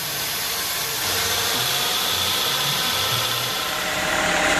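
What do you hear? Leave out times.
Band sawmill running while sawing a teak log, the motor's sound varying under the cut.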